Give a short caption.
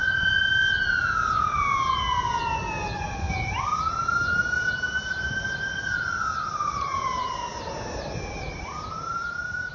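Ambulance siren: a few short steady tones.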